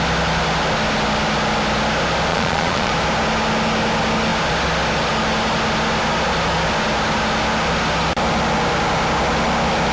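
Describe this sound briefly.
Perkins S6M six-cylinder marine diesel running steadily at idle, loud and close.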